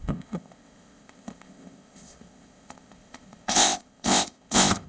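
Corded power drill driving a screw into a flat-pack bookcase panel in four short bursts, starting about three and a half seconds in, after a few faint clicks of handling.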